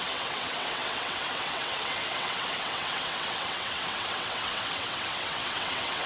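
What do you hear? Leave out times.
Heavy rain falling steadily: a dense, even hiss with many small drop impacts.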